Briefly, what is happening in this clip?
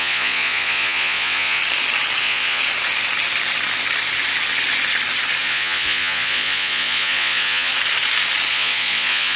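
Seasoned chicken pieces sizzling steadily in hot oil in a frying pan as they brown.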